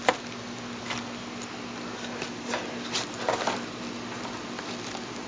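Plastic air-pillow packing in a cardboard box crinkling in scattered short crackles as an animal moves about inside it, over a faint steady hum.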